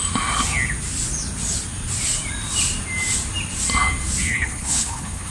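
Birds chirping in short, scattered calls over a high insect pulse that repeats about twice a second, with a low steady rumble beneath.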